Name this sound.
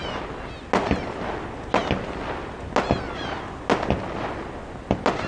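fireworks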